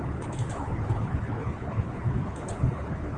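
Computer mouse clicking a few times, some clicks in quick pairs, over a faint low hum.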